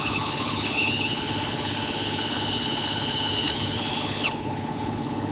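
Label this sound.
cordless drill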